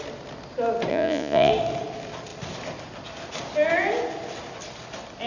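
A horse walking on sand arena footing, its hoofbeats soft, while a woman talks in two short stretches over it.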